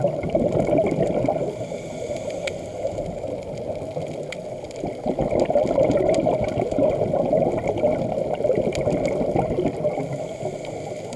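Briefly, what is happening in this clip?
Scuba diver breathing underwater through a regulator.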